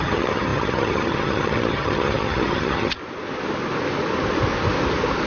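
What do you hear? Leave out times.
Water rushing steadily over the rocks of a shallow, rocky stream.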